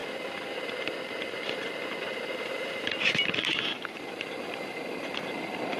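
Hitachi Class 803 electric train running slowly round a tight curve, a steady hum with a faint whine. About two and a half seconds in, a brief burst of crackling with squealing tones rises over it for about a second.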